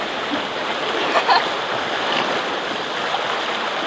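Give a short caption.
Water rushing steadily along the hull of a small sailing catamaran under way, mixed with wind noise, with a few sharp clicks or knocks.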